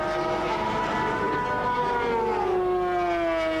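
Racing sidecar outfit's two-stroke engine running at high revs, a steady high-pitched note that falls in pitch from about two and a half seconds in.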